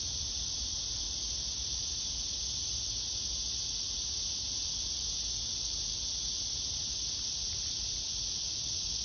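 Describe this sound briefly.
Steady hiss of heavy rain falling.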